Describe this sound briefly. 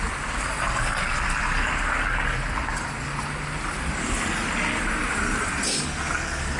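Street traffic on a wet road: tyre hiss from passing cars swells and fades several times over a steady low rumble.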